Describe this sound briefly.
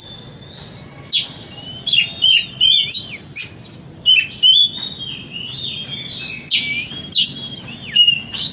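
Oriental magpie-robin singing: a continuous run of varied whistled phrases made of quick rising and falling notes and sharp chirps, with short pauses between phrases.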